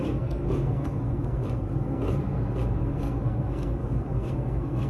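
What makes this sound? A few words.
chewing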